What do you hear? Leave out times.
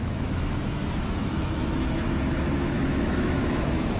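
Heavy diesel traffic passing close: Volvo semi-trucks and a school bus, with engine rumble and tyre roar.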